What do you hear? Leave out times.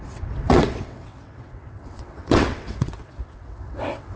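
Splitting maul striking oak rounds.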